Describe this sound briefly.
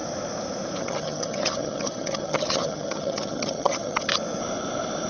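Gas camping stove burner hissing steadily.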